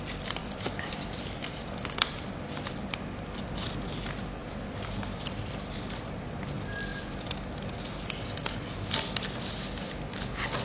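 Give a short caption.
A sheet of paper being folded and creased by hand: scattered small crinkles and crackles of the paper over a faint steady background noise.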